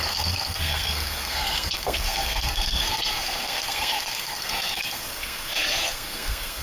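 Small birds chirping in short arched notes every second or so, over a low rumble of wind on the microphone.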